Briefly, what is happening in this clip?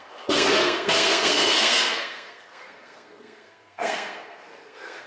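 Loaded barbells dropped onto a concrete floor.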